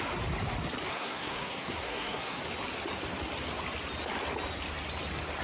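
Shallow mountain stream running over rocks, a steady rush of water. About a second in it drops to a quieter, gentler flow.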